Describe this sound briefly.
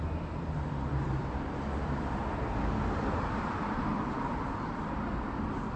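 City street traffic.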